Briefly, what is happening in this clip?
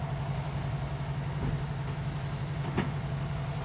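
Heavy diesel engine of earthmoving machinery running steadily.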